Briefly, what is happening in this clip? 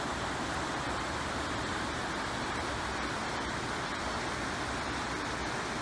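Steady rushing of a shallow river running over rocky riffles.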